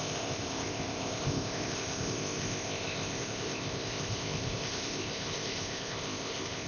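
Vegetables sizzling in a hot kadhai over the gas flame: a steady, even hiss.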